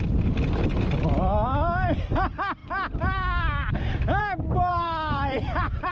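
Wind and tyre rumble from a mountain bike riding down a dirt trail, and from about a second in, a rider's wordless high-pitched whoops and hollers that rise and fall repeatedly over it.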